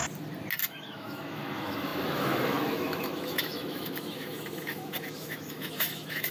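Metal spoon scraping and clicking against a stainless steel plate as ripe mango flesh is scraped off the peel, with a sharp knock about a second in and a few lighter clicks later. A broad rushing noise swells and fades in the middle.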